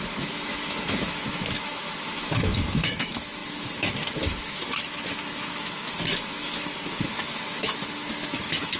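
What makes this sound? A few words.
aircraft door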